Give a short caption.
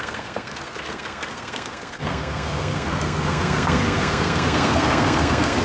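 Rain pattering on a car's roof and sunroof, heard from inside the cabin.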